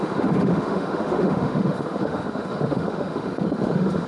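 Steady road and engine noise of a moving car, heard from inside the cabin, with a low hum throughout.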